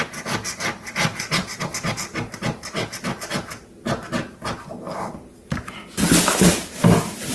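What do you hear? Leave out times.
A coin scratching the coating off a paper scratch-off lottery ticket in quick repeated strokes.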